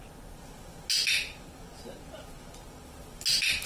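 Short, sharp clicks: a pair about a second in and three more just before the end.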